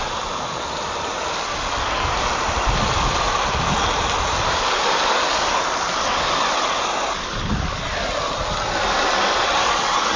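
Garden hose with a foam-sprayer bottle attachment spraying soapy water over a boat's hull and trailer: a steady hiss of spray hitting the surfaces, easing briefly about seven seconds in.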